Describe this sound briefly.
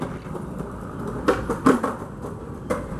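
Skateboard wheels rolling on concrete, with many sharp clacks as the board's tail pops and the deck lands back on the ground.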